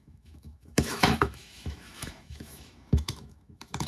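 A paper envelope being cut and pulled open by hand: crisp paper crackles and sharp snips about a second in, then a few more near the end as a cardboard photocard sleeve is slid out onto the desk.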